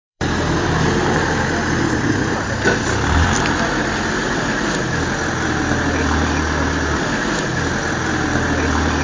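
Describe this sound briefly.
Backhoe loader's diesel engine running steadily, growing louder at times as the machine works, with a few sharp knocks.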